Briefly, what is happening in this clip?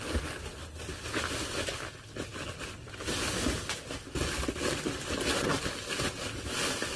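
Plastic bag crinkling in the hands as an item is stuffed back into it, with irregular crackles throughout.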